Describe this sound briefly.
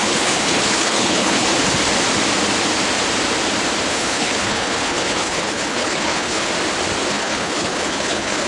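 Strong wind rushing steadily through the treetops ahead of a hurricane's landfall, an even hiss with no gusts standing out.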